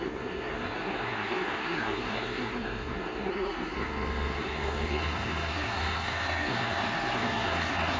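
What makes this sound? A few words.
truck engine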